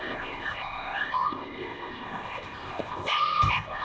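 Several voices calling and chattering, with one loud, high-pitched yell about three and a half seconds in.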